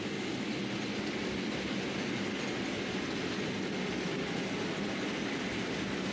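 00 gauge model train running on the layout's track: a steady hum of the locomotive's motor and wheels on the rails.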